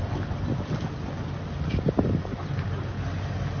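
A vehicle engine idling with a steady low hum, with a faint voice heard briefly about two seconds in.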